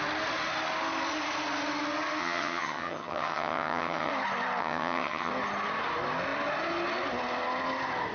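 Drift cars' engines revving hard under full throttle, their pitch wavering up and down as the throttle is worked, over a continuous screech of tyres sliding sideways on asphalt.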